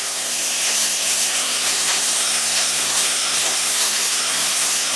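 Commercial steam cleaner (Kärcher SG 4/4) jetting steam from its lance nozzle onto the leather head of a taiko drum: a steady hiss, set to steam with only a little hot water, used to shrink the drum's stretched skin.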